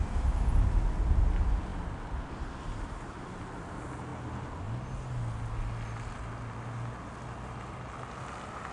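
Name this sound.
wind, vehicle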